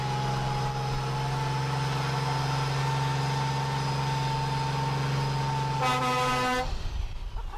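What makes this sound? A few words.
vehicle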